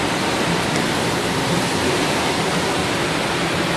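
Steady, even rushing noise at a constant level, like a continuous hiss of air.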